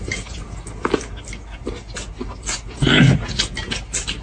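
A person eating buckwheat noodles up close: wet slurps, chewing and small mouth smacks and clicks, with one louder slurp about three seconds in.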